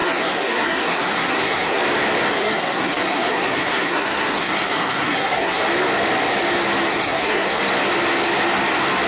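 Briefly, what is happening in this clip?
Motorcycle engine running hard as it laps the vertical wooden wall of a well-of-death drum: a loud, steady drone.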